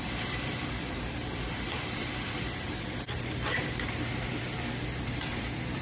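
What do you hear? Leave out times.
Pork pieces sizzling in a cast-iron skillet, with a few sharp clicks of tongs against the pan as they are turned.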